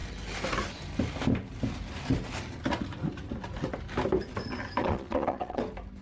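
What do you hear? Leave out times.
Unboxing handling: a cardboard power-drill box opened by hand and plastic-bagged contents pulled out.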